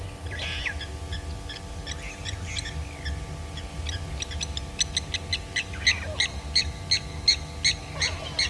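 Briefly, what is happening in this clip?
Wild birds calling.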